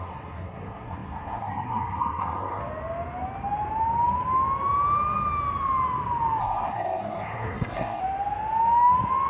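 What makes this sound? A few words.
siren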